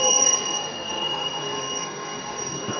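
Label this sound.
vacuum cleaner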